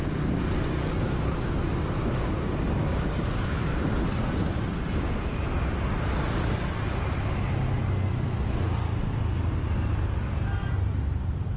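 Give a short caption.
Steady, loud road traffic heard from a bike riding along a city street, with a heavy low rumble.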